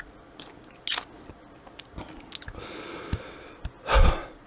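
A person chewing a mouthful of hot-sauced chicken wing close to a microphone, with small mouth clicks and short breaths. About four seconds in comes a loud puff of breath into the mic, blowing out against the heat of the sauce.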